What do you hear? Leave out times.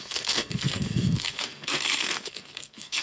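Velcro strip on a fabric leg cover being pulled apart in several short tearing rasps, with fabric rustling between them.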